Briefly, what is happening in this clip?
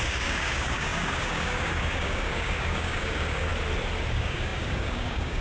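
A steady rushing noise, like running water, with a low rumble underneath.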